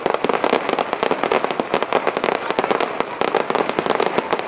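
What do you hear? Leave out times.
Fireworks barrage: many small shells launched and bursting in quick succession, a dense, continuous popping and crackling.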